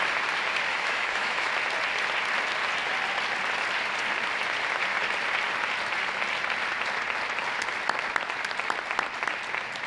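A large audience applauding steadily, slowly thinning out, with about five sharp knocks close on the microphone near the end.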